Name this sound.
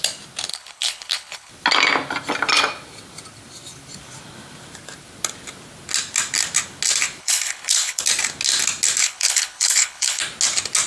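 carving knife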